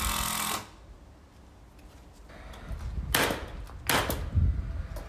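Paslode framing nailer firing a few sharp shots, about three and a half to four and a half seconds in, as two lengths of pine framing timber are nailed together. Before that, a cordless drill runs for under a second and cuts off.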